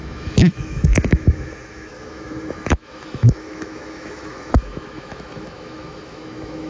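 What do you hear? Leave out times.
Several sharp knocks over a steady low hum.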